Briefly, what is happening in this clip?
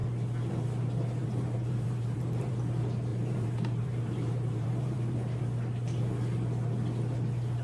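A steady, unchanging low hum, like a motor or electrical hum from an appliance.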